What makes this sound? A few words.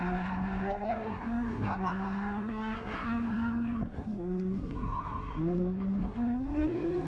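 drift car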